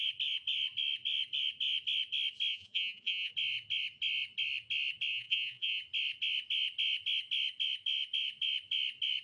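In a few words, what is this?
songbird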